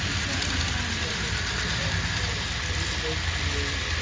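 HO scale model freight train running along the layout track with a steady low rumble. Faint voices of people talking can be heard underneath.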